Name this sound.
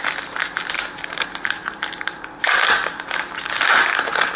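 card pack wrapper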